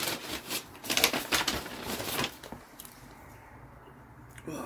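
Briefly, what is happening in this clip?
Close-up chewing of a Whopper burger: soft wet mouth clicks and smacks scattered throughout.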